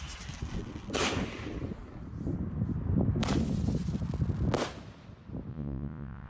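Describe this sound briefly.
Airbomb single-shot fireworks going off.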